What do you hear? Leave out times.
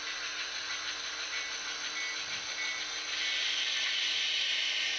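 HO-scale model diesel locomotive running light, its sound decoder playing a diesel engine sound with a steady hum and hiss through the model's small speaker.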